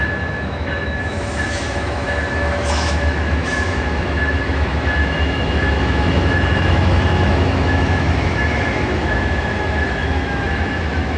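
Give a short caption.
Two Amtrak ALC-42 Charger diesel-electric locomotives, each with a 16-cylinder Cummins QSK95 engine, pulling out and passing close by with a deep, steady engine rumble.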